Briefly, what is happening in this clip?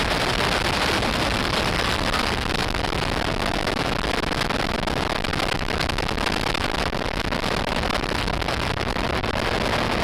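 Helicopter engine and rotor running loud and steady, heard from aboard.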